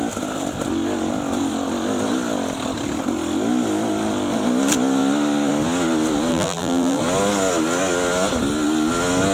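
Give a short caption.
Enduro dirt bike engine under constant throttle changes.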